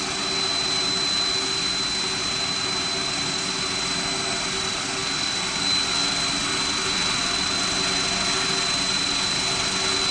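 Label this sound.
factory machinery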